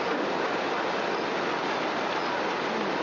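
Automatic silk reeling machine running: a loud, steady, dense mechanical noise that holds level without a break.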